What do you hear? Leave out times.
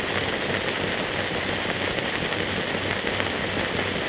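Steady hiss with a low hum and faint crackle from the transfer of silent newsreel film.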